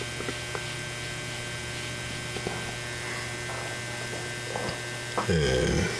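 Steady low electrical mains hum with a few faint light ticks, and one short, louder low sound about five seconds in.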